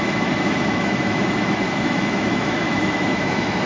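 Steady, even whir of a small 12-volt cooling fan in a Tesla coil driver box, with a faint steady high tone over it; the coil itself is not yet running.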